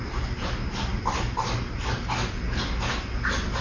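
Cats giving a few faint, short mews, two close together a little over a second in and another near the end.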